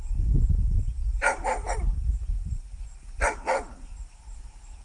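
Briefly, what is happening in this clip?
Dog barking.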